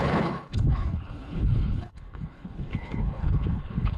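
A steady mechanical hum stops abruptly under a second in. Gusty wind then buffets the microphone as an uneven low rumble, with a few faint fragments of voices.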